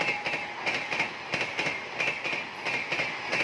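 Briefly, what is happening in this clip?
WAP-7 electric locomotive of an express train passing at speed with its horn sounding.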